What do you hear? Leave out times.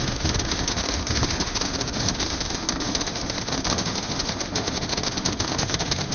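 Car-wash water jets spraying and spattering hard against the car's windshield and body, heard from inside the cabin as a dense crackling hiss like heavy rain.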